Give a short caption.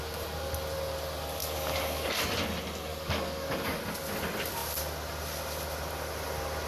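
Tracked excavator's diesel engine running steadily under load as its bucket digs out tree stumps.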